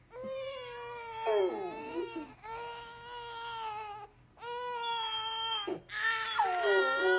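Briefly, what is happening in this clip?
A baby crying in long wailing cries with short breaks between them.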